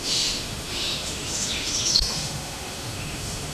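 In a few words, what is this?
bird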